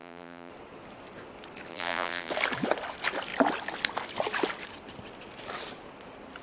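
Water splashing and sloshing in a run of quick, irregular splashes for a few seconds, then a short flurry more near the end, over a steady background hiss.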